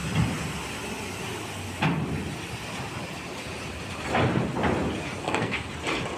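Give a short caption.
Mercedes-Benz coach bus engine running at low speed as it drives up a ferry's steel loading ramp, with a series of heavy clanks as it goes over the ramp, about seven in all.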